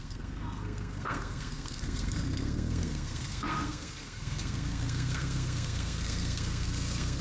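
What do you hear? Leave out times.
Small farm tractor's engine running steadily at low speed while it tows a camelback ditch pump.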